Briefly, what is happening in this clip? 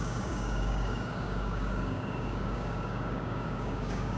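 Metro train car running as it pulls into a station: a steady low rumble with a faint, even whine from the drive.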